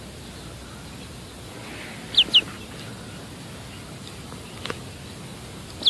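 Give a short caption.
Young chicken peeping.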